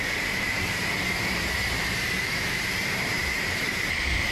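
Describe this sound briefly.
Self-serve car wash high-pressure rinse wand spraying water onto a car's paint.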